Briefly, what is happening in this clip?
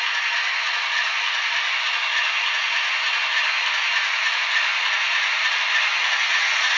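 TT-scale model diesel locomotive running on its layout with its sound decoder playing through a small speaker.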